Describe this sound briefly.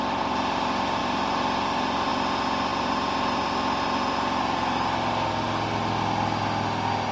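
Hoover Dynamic front-loading washing machine on its final spin, set to 1400 rpm: the motor and drum run with a steady high whine.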